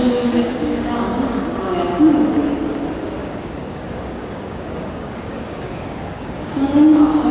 Victoria Line, London, UK - Victoria Station, London.
Arrival and departure announcements at Victoria Station, London. Recorded on a Zoom H2n.
17 August 2017, 12:15